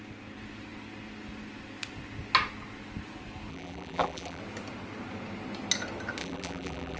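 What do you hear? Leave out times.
Scattered metallic clinks and clicks of an angle grinder's disc being changed: a pin spanner working the flange nut and a thin cutting disc being lifted off.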